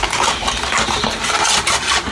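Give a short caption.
Packaging of a Crest 3D Whitestrips pack being opened and handled: a run of quick crinkles, tears and clicks.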